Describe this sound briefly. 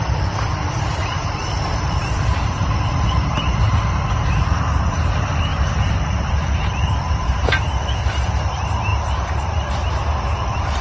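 Many short, high animal chirps repeating throughout over a steady low rumble.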